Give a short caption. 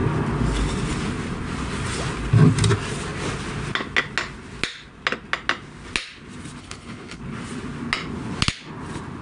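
A hammer knocked repeatedly against a wooden workbench to seat its head on a new handle: about twenty sharp knocks at uneven intervals.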